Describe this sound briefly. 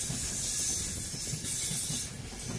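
LNER InterCity 225 passenger coaches rolling past: a steady rush of steel wheels on the rails with a low rumble and hiss.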